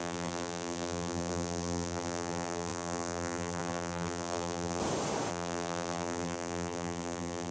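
Surf washing onto a beach: a steady rush of breaking waves that swells a little about halfway through, with wind buffeting the microphone.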